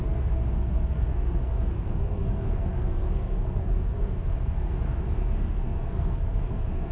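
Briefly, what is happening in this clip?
Steady road and engine noise inside a moving car: a low rumble from tyres and engine with a faint steady hum over it.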